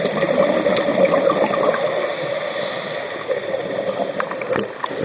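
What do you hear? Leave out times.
Underwater sound picked up by a diving camera.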